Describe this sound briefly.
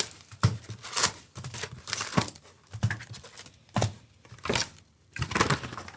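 Foil-wrapped trading-card packs crinkling and rustling as they are pulled out of a cardboard hobby box and stacked, in short irregular bursts.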